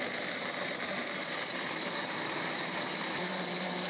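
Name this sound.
blender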